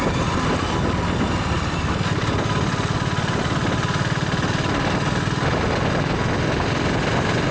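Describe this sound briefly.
Motorcycle engine running steadily as the bike cruises along an open road at an even speed, with no revving or gear changes.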